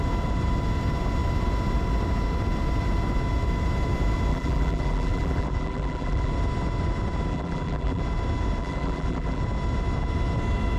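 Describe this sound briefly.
UH-60 Black Hawk helicopter in flight, heard from inside the cabin at the open door: loud, steady rotor and engine noise with a steady high whine running through it.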